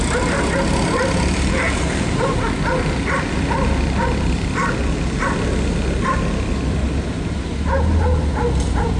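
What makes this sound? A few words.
traffic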